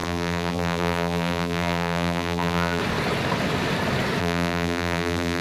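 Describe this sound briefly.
Steady rushing of a rocky mountain stream: an even hiss of flowing water.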